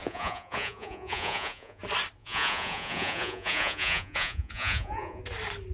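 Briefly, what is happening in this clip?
Repeated rough scraping and rubbing strokes, irregular and broken by short pauses.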